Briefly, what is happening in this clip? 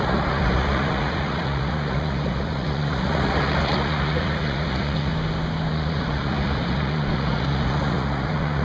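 Steady wash of wind and lapping water, with a constant low hum underneath.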